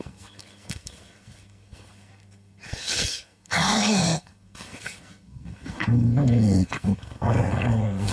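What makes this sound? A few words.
dog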